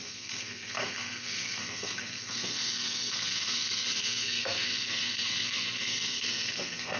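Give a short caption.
Blackened tilapia fillets sizzling in a hot frying pan over medium-high heat as they are flipped with a spatula, with scattered taps and scrapes of the spatula against the pan.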